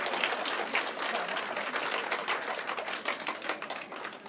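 A group of people applauding with hand claps, thinning out and fading near the end.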